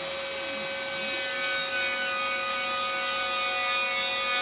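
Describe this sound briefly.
CNC router spindle and dust-collection vacuum running steadily, the vacuum the louder of the two, while the cutter faces the top of a redwood board.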